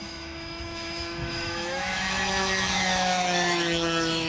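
O.S. Max 46 AX two-stroke glow engine of a radio-controlled model airplane flying past. It grows louder toward the middle, and its pitch drops as the plane goes by.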